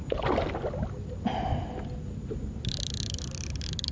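Hooked tilapia splashing at the water surface while being played on a fishing pole, in several separate bursts, the longest about three seconds in. A sharp knock comes just before the first splash, over a steady low wind rumble on the microphone.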